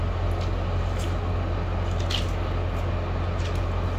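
A steady low hum with background hiss, and a few faint short crackles and rustles as hands wrap pieces of steamed chicken in fresh leaves.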